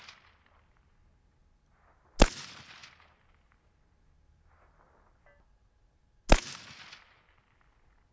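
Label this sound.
rifle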